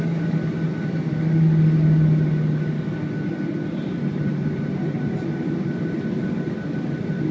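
Jet airliner's engines heard from inside the passenger cabin while taxiing: a steady low hum with a thin high whine over it. The hum swells louder about one and a half seconds in and eases back a second later.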